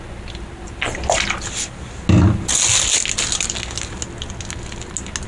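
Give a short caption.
Cake-assembly handling noises on a worktop.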